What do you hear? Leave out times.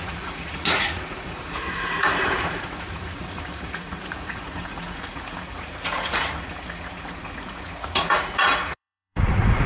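Urad dal and potato vadas deep-frying in hot oil in a steel kadai: a faint steady sizzle.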